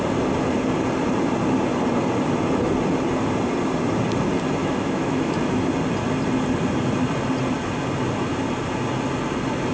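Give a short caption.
Steady road noise inside a moving car's cabin: tyres and engine running at freeway speed.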